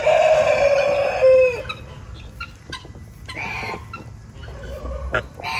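Rooster crowing: one long crow of nearly two seconds that drops in pitch at its close, followed by a few fainter short calls.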